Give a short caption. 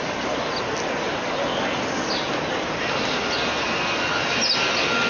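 Steady background hum of city traffic, with a few short bird chirps.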